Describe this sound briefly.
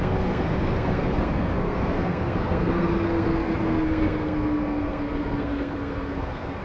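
Car driving on a race circuit.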